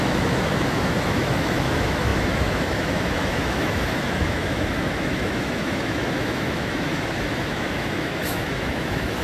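Steady noise of sea surf breaking on the shore, mixed with wind rumbling on the microphone.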